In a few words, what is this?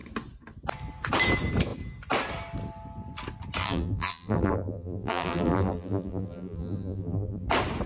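rifle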